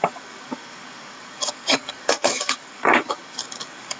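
Crackles and clicks of hands working open a sealed, wrapped cardboard box of Upper Deck The Cup hockey cards. A few faint clicks at first, then a cluster of louder crackles about two to three seconds in.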